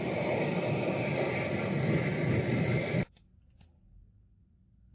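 Portable gas canister camping stove burner running with a steady rushing noise, cutting off suddenly about three seconds in; then near quiet with a couple of light clicks.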